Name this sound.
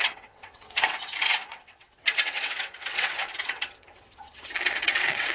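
chain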